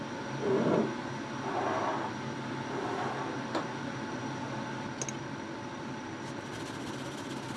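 Steady background hum with handling sounds: glass ingredient cups knocking and sliding as they are lifted off the table, a sharp click about three and a half seconds in, and faint quick scraping near the end as a shallot is rubbed on a small flat metal grater.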